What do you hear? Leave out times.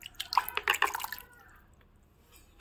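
Water splashing and sloshing in a plastic bucket as a plastic mug is dipped and swirled through it, stirring in liquid fertilizer.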